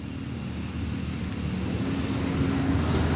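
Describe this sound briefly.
A passing engine.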